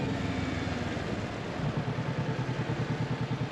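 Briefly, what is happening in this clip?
Motorcycle engine running at a steady speed.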